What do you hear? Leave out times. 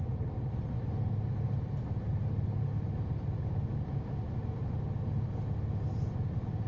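Inside a 2011 NABI 40-SFW transit bus, its Cummins ISL9 diesel engine running: a steady low drone that holds an even level and pitch.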